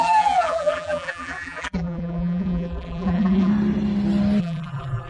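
An off-road 4x4 revving hard as its tyres spin in mud, with people shouting over it. About two seconds in, a sudden cut to a dune buggy's engine running at a steady high pitch, which eases off near the end.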